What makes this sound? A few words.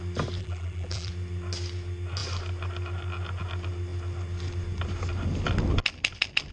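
airsoft gun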